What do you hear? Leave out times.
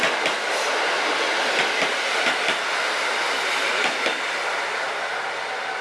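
Passenger coaches rolling past on the rails, a steady rumble with regular sharp clicks as the wheels cross rail joints, often in quick pairs.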